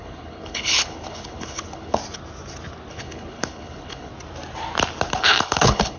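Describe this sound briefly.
Thin plastic lid being pried off a clear plastic dessert cup by hand. There are a few single plastic clicks.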